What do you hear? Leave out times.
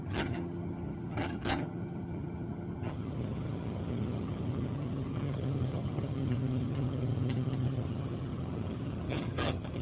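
Case backhoe loader's diesel engine running steadily, its pitch shifting now and then as the hydraulics take load.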